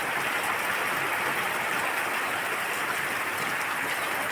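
Heavy rain pouring down, a steady, even hiss of downpour that does not let up.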